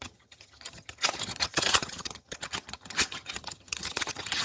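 Foil wrapper of a Match Attax trading-card pack crinkling and tearing as it is pulled open by hand, in a run of irregular crackles that grows busier after about a second.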